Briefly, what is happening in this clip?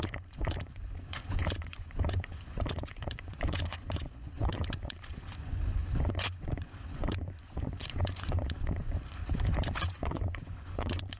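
81-litre windsurf wave board planing fast over chop: rushing water with irregular slaps of the hull on the waves, over a steady low rumble of wind buffeting the microphone.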